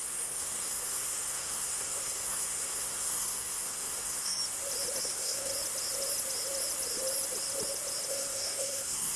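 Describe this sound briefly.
3040 desktop CNC router running through a peck-drilling and milling cut, heard in time lapse: a steady high hiss with a wavering hum.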